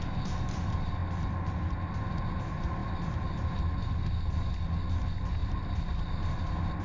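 Hummer SUV driving along a gravel mountain trail: a steady, low rumble from the engine and tyres, picked up by a camera mounted on the hood.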